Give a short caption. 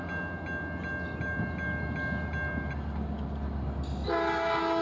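CN SD70M-2 diesel locomotive approaching at the head of a grain train, its engine running and growing louder as it nears.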